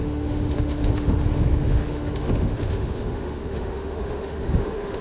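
Wind buffeting the microphone of a handlebar-mounted camera on a moving bicycle, a dense low rumble mixed with road noise and light rattling ticks.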